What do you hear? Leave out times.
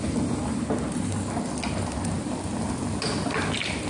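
Small fish deep-frying in hot oil in a metal pan, sizzling steadily, with a metal slotted skimmer scraping and knocking against the pan now and then.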